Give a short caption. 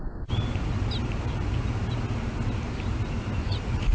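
Bird calls at a nest.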